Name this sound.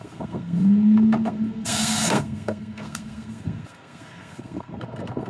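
drill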